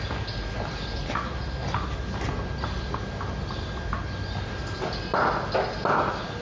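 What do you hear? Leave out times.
A tennis ball being played on a tiled courtyard floor, knocking sharply on the tiles and off a wooden cricket bat.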